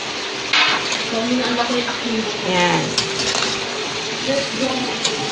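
A long metal ladle stirring vegetables in a cooking pot, clinking and scraping against the pot a few times, the loudest clink about a second in, over a steady sizzling hiss from the pot on the stove.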